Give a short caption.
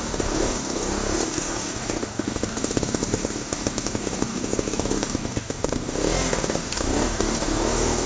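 Trials motorcycle engine running under a rider's throttle over rough ground, revving up and dropping back again and again.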